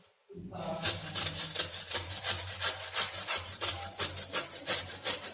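Peeled bottle gourd being grated on the coarse side of a metal grater: quick, repeated rasping strokes that start about half a second in.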